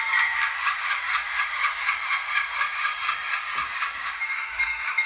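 HO scale model Alco diesel locomotive's sound decoder playing a running diesel engine through its small onboard speaker, a steady thin, buzzy tone with a rapid even beat. Light clatter of the model running on the track comes with it, and there is a faint knock about three and a half seconds in.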